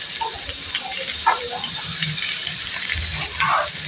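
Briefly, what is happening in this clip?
Beef and lentil kofta balls shallow-frying in oil in a nonstick pan.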